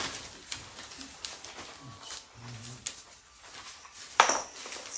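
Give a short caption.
Young puppies making brief, faint high cries.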